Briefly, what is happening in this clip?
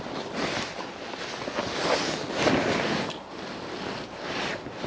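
River water rushing, with irregular surges of wind buffeting the microphone.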